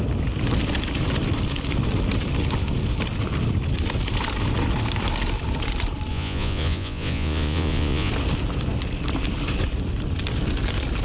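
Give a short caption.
Wind buffeting the camera microphone as a mountain bike rolls fast down a dirt singletrack, with a steady rumble from the tyres and frequent small knocks and rattles from the bike over bumps.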